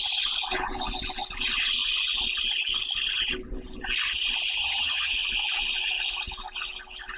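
Hot air rework station blowing on the circuit board while desoldering components: a steady airflow hiss that stops briefly about three and a half seconds in, when the nozzle moves away, then resumes and fades near the end. A faint steady hum runs underneath.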